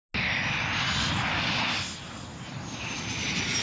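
Military jet aircraft speeding along a runway: loud jet engine noise that starts abruptly, with a high whine slowly falling in pitch. It dips about halfway through, then builds again.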